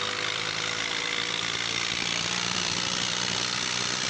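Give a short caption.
Diesel tractor engines running hard under load as two tractors pull against each other.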